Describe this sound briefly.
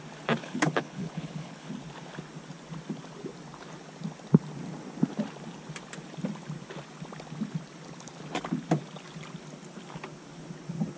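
Small waves lapping against the hull of a small fishing boat, with scattered irregular knocks and clicks.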